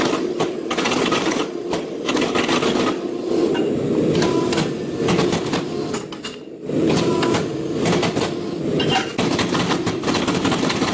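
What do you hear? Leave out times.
Power hammer striking a red-hot steel knife blank in a rapid, steady run of blows as the nadae blade is drawn out.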